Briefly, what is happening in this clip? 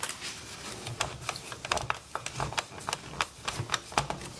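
Metal clamps and wooden folding-table legs being handled: irregular clicks, clinks and knocks, with stretches of rubbing or scraping.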